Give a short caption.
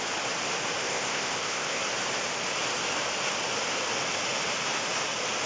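Mountain waterfall cascading down steep rock: a steady rush of falling water.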